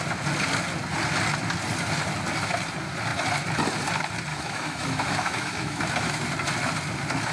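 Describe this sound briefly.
Portable concrete mixer running steadily: its small engine turns the drum as it churns wet concrete.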